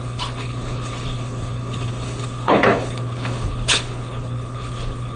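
Steady low electrical hum in a quiet small room, broken about two seconds in by two brief sounds close together and a sharp short one about a second later.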